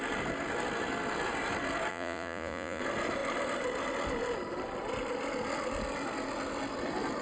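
1/12-scale MN-86KS Benz G500 RC car driving off-road: its electric motor and gears whine steadily, the pitch wavering a little with the throttle, over a continuous rough noise of the running gear.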